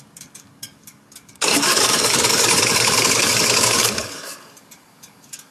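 A 2009 Big Dog Ridgeback motorcycle's V-twin engine turned over on the electric starter. It starts abruptly about one and a half seconds in, runs at a fast, even rhythm for about two and a half seconds, then stops and dies away without settling into an idle, as the owner troubleshoots the bike.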